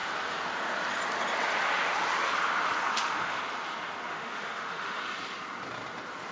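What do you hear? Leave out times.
Cars passing on a residential street, their tyre and engine noise swelling and fading, with some wind on the microphone.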